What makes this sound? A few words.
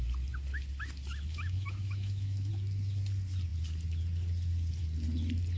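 puppy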